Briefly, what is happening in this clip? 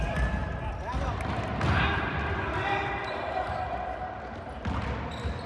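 Futsal match play: the ball thuds as it is kicked and bounces on the court.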